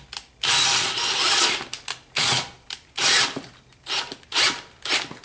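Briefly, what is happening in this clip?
Power drill boring out a damaged bolt hole in an aluminum intake manifold, clearing it for a 5/16-18 thread repair insert. First comes a string of short trigger bursts.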